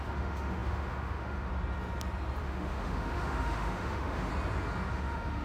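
Volvo 7700 city bus heard from inside, its engine and drivetrain running with a steady low hum as the bus pulls out and gathers speed. A faint higher whine strengthens about three and a half seconds in, and there is a single light click.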